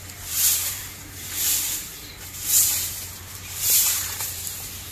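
Long bundled straw broom sweeping dry twigs and leaves over a concrete floor: a dry swish with each stroke, about one a second, five strokes.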